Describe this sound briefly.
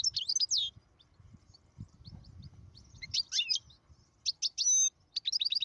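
European goldfinch singing: bursts of rapid, high twittering trills with dense buzzy stretches, in about six phrases separated by short pauses.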